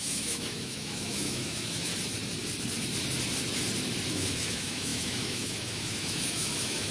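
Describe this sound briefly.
Steady hissing din of sewing machines running on a garment factory floor, with a CNC pattern sewing machine stitching a cushion piece in its template.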